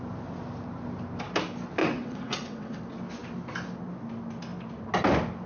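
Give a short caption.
Door sounds: a few short clicks and knocks.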